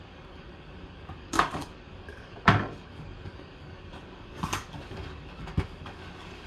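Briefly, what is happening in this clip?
A cardboard mini helmet box being handled on a table, giving a few scattered taps and knocks.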